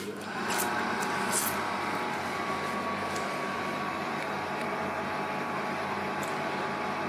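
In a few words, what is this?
kitchen appliance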